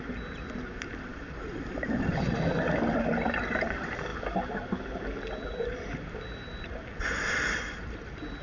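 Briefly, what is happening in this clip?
Scuba diver's own breathing through a regulator underwater: slow, repeated cycles of a hissing inhale and a rumbling burst of exhaled bubbles, about five breaths with quieter pauses between.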